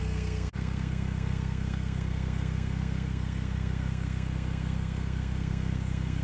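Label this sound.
engine, angle grinder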